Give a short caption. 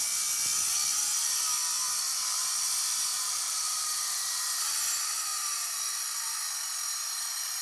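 Circular saw with a diamond blade cutting a concrete slab wet, water fed onto the blade.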